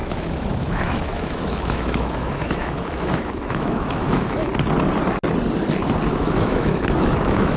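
Inline skate wheels rolling over rough asphalt: a steady rumble with scattered sharp clicks.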